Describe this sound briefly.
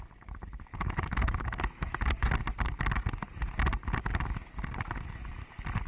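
Wind buffeting the camera microphone, mixed with the rumble and rattle of a mountain bike rolling fast over a rough dirt singletrack. It is a continuous jolting roar with no engine note.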